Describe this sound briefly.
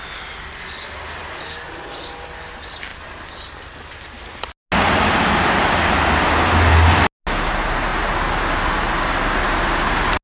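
A few short outdoor clips cut together.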